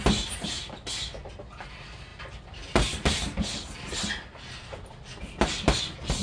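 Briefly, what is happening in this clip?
Gloved hooks and elbows landing on a hanging teardrop heavy bag, thudding in quick sets of about four strikes, repeated several times.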